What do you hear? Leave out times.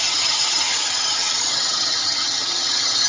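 Steady, high-pitched whir and hiss of running machinery.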